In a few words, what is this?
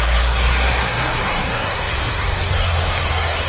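vehicle engine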